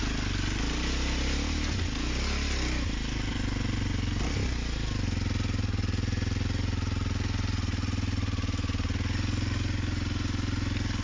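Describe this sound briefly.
Kawasaki KLX 230 dirt bike's single-cylinder four-stroke engine running under way, its pitch rising and falling with throttle and gear changes. A couple of sharp knocks come through from the rough ground.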